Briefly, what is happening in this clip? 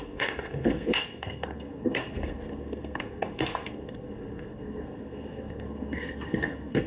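A clear plastic dessert tub being handled and its lid opened on a ceramic plate.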